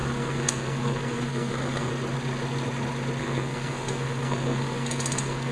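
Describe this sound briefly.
Home-built HHO generator running: a steady electric hum from its pump and power-supply fan, with a few faint clicks.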